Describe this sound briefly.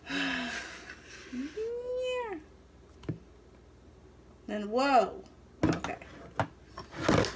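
A spatula scraping thick chocolate batter out of a plastic mixing bowl into a glass baking dish.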